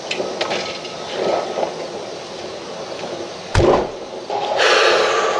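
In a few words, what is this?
bird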